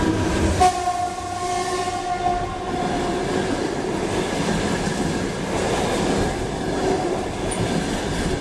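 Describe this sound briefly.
EP1M electric locomotive sounding its horn as it approaches.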